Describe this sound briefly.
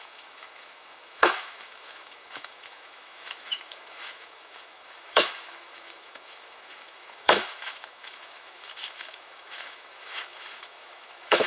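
Cold Steel Gurkha Kukri blade chopping into a log.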